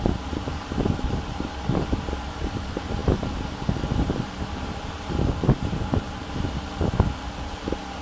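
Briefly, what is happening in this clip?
A computer's cooling fan whirring steadily with a constant hum, with irregular low knocks scattered through it.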